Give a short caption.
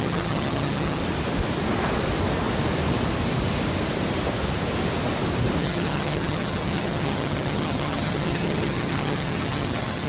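Steady rain hiss of a thunderstorm.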